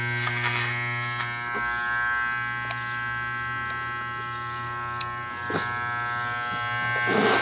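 Electric hair clippers buzzing steadily as they cut a child's hair, with a few light clicks from the blades against the head.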